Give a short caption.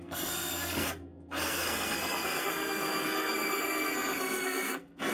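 Cordless drill spinning a 1.5-inch hole saw through the plastic wall of a storage tote. Two short bursts.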